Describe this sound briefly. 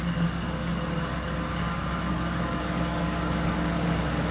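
Tractor engine running steadily while driving across a field.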